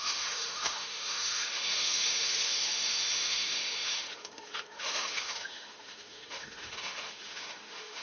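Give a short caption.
A stick scratching and rubbing across paper close to the microphone.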